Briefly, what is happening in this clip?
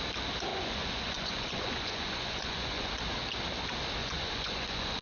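Close-up chewing of cooked pig's head skin.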